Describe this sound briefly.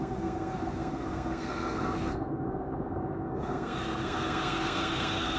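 Airbrush hissing as it sprays paint, over a steady machine hum.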